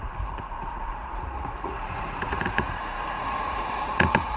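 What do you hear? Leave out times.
Motorcycle running on the road, its engine a steady hum under wind and road noise.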